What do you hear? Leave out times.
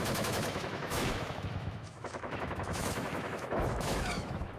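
Sustained automatic machine-gun fire.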